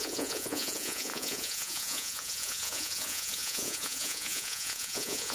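An egg frying in hot oil in a metal wok, with a steady sizzle, while a spatula scrapes and works under the egg against the pan now and then.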